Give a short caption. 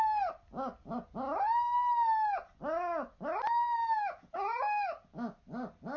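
A puppy howling.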